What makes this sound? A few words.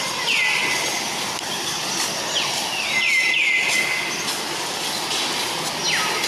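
animal calls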